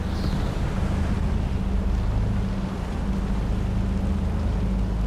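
Steady low rumble of a warship's engines under the rush of wind and sea wash, with no clear changes.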